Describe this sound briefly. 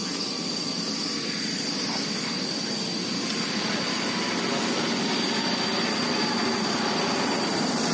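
A motor vehicle going past.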